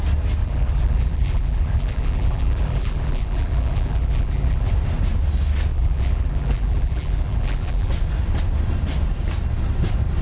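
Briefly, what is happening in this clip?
Freight cars of a mixed freight train, tank cars and boxcars, rolling past close by: a steady low rumble with frequent wheel clicks and clanks.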